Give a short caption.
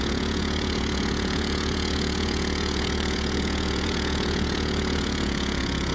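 Small engine of a compact snowmobile running steadily at an even speed while driving along a snowy track.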